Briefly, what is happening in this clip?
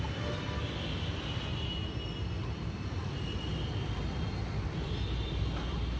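Busy roadside traffic noise: a steady low rumble of passing vehicles, with faint voices in the mix.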